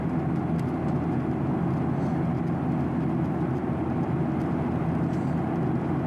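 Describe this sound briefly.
Jet airliner cabin noise in flight: the engines and rushing air make a steady, unbroken roar with a constant low hum beneath it.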